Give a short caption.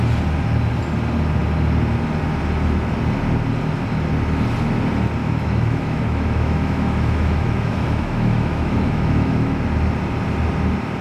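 A motorboat's engine running steadily at cruising speed, with the rush of water from the wake along the hull.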